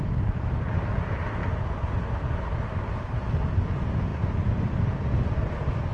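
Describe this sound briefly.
Wind buffeting the microphone of a downhill longboarder at speed, over the steady rolling roar of longboard wheels on asphalt.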